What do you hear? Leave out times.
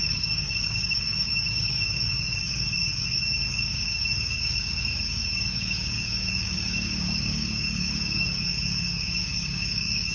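Insects droning steadily, several high constant pitches held without a break, over a low rumble.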